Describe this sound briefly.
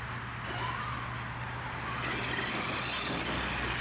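Traxxas X-Maxx electric RC monster truck driving over gravel and grass, its motor whining and wavering in pitch with the throttle over a steady noise of running gear and tyres.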